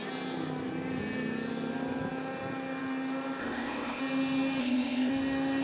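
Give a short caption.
Two small open-frame race buggies (springers) accelerating hard side by side in a dirt drag race, their engines held at high revs with a steady note that climbs slightly.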